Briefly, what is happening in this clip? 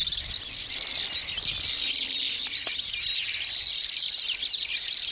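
A dense, steady chorus of high-pitched bird chirping.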